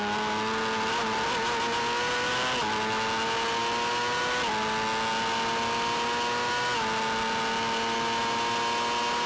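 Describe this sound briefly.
A 600 cc superstock race motorcycle's engine, heard onboard with wind noise on the microphone. It runs flat out on a straight.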